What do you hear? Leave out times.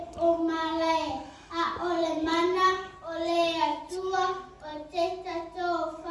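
A young girl singing solo into a microphone, unaccompanied, in several held phrases with vibrato and short breaths between them.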